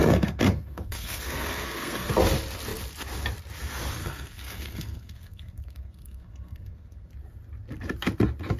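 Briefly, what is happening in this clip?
Box cutter slitting packing tape and cardboard as a parcel is torn open.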